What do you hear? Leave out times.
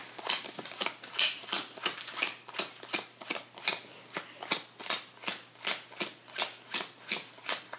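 Playing cards dealt one at a time from a 52-card deck into four piles of 13.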